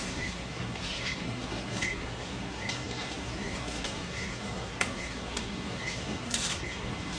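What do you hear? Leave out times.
Handling noise from ECG limb electrodes and their lead wires being attached: scattered light clicks and brief rustles over a steady hiss, with faint short high beeps here and there.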